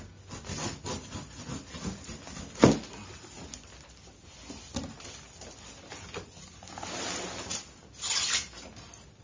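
Cardboard shipping box being opened: a pocket knife scratches through the packing tape and the flaps are pulled back. There are many small scrapes and clicks, one sharp knock about two and a half seconds in, and longer scraping rustles near the end, the loudest just before the end.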